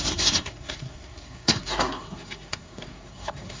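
A slab door being worked loose and pulled from the mouth of a masonry oven: scraping at first, then a sharp knock about halfway, with a few lighter knocks after.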